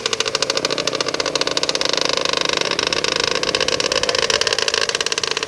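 Motorcycle engine running steadily, a fast, even train of firing pulses.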